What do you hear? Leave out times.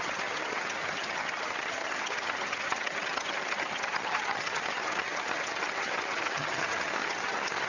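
Large theatre audience applauding: many hands clapping in steady, sustained applause.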